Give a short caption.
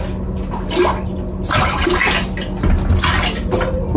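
Water splashing in a toilet bowl in a string of short, irregular bursts as the toilet is cleaned with bleach.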